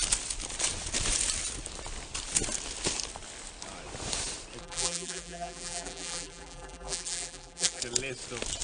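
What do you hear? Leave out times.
Dry reed thatch and reed bundles rustling and crackling as they are handled and brushed against.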